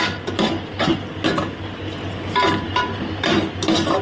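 A metal spoon stirring the masala in an aluminium cooking pot, clinking and scraping against the pot's sides in irregular strokes, about two a second.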